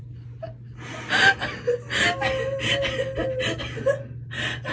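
Excited gasping and laughter from women's voices, starting about a second in and coming in short choppy bursts.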